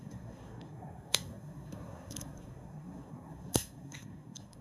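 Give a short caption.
Small clicks and ticks of a magnetic contactor being taken apart by hand: plastic housing and small metal contact parts knocking together.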